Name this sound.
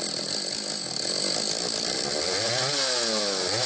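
chainsaw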